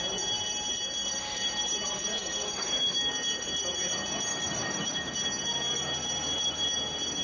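A bell ringing steadily and continuously, with several high ringing tones over the voices of the crowd. It is the bell that signals the tuna auction.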